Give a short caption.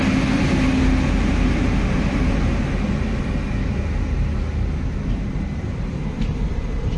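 Train rumble heard from the open doorway of a moving coach, as an oncoming WAP-7 electric locomotive and its coaches pass on the next track.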